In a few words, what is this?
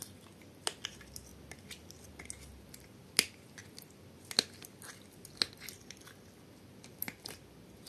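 slime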